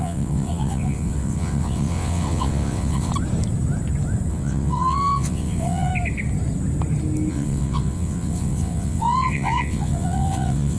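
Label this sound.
monkey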